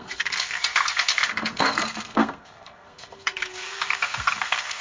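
Aerosol spray paint cans in use: the hiss of spraying mixed with quick clicking rattles, typical of a can's mixing ball being shaken. A short lull comes just before halfway, then spraying and clicking resume.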